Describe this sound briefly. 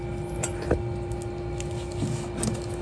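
A few faint clicks and light taps from hands handling a thermistor clip on a metal pipe, over a steady hum.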